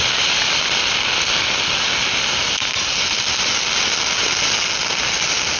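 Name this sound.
sizzling sausage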